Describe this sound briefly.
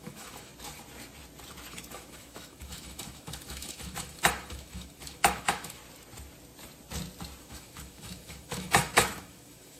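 Kitchen handling noises.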